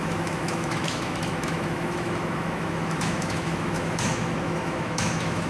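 Computer keyboard keys clicking in irregular runs as someone types, with two louder key strikes about three and a half and four and a half seconds in. A steady low hum runs underneath.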